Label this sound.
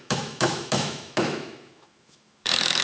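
drill and hammer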